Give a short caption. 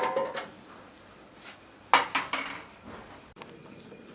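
Metal cookware clattering as it is handled.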